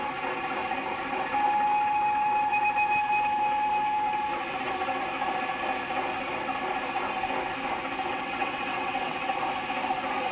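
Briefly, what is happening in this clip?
Small geared electric motor of a toy Thomas train running, a steady whir with rapid clicking from its gears.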